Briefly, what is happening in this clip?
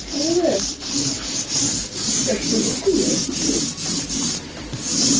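Hand sanding.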